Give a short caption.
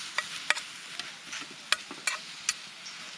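Brussels sprouts in butter and water sizzling in a small frying pan over a campfire, giving a steady hiss.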